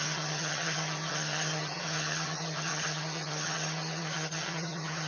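Random orbital sander with dust extraction running steadily against a guitar body's rosewood top, an even hiss over a steady hum. It is the 240-grit pass that knocks back wood fibres raised by wetting the surface.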